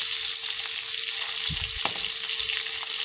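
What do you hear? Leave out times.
Small chili-salt-coated catfish frying in hot oil in a pan.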